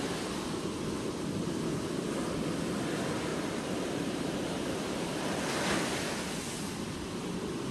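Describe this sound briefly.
Rough surf breaking on a sandy beach.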